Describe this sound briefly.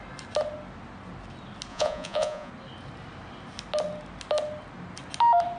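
Keypad beeps of a Retevis RT3S handheld radio as a frequency is keyed in digit by digit: about seven short beeps, each with a key click, at uneven intervals.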